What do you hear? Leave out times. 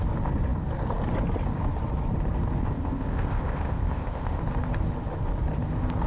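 Magicycle 52V Cruiser fat-tire electric bike riding over a rough dirt trail: a constant rumble of tires on the ground, with many small rattles and knocks as it jolts over the bumps.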